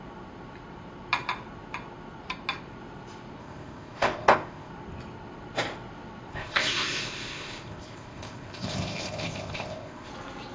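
A scattering of short, sharp clicks and knocks, then, a little past halfway, a hiss of running water that lasts about three seconds.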